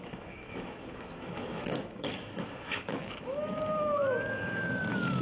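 Skateboard on stone paving: the wheels rolling, with four sharp clacks of the board between about one and a half and three seconds in. They are followed by a few short high tones that rise and fall, the last one longer and sliding down. The rolling rumble grows louder near the end.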